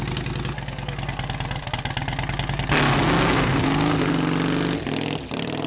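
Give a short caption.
2004 Harley-Davidson Softail Deluxe's Twin Cam 88B V-twin running through chrome Freedom Sharktail true-dual exhaust.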